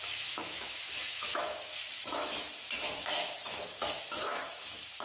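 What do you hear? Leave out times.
Chopped tomatoes and onions sizzling in hot oil in a metal kadai, with a metal spatula scraping and knocking against the pan as they are stirred.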